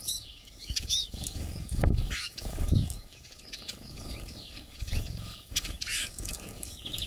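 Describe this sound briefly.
Eurasian siskins' wings fluttering close by as they fly in to land on and leave seed feeders, in several short flurries.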